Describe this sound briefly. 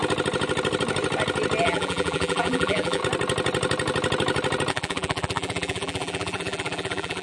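Single-cylinder engine of a two-wheeled hand tractor (kuliglig) running with a fast, even chugging.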